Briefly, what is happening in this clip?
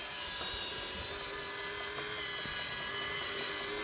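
Electric motors of a small wheeled robot running with a steady whine of several pitches.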